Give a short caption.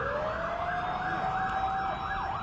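Emergency vehicle sirens sounding at a fire: a fast, steady warbling tone throughout.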